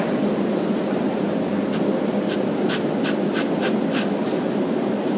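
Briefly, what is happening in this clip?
Wooden pencil sketching on paper.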